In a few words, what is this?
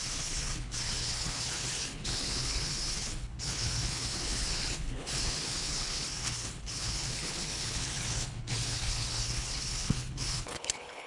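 spray can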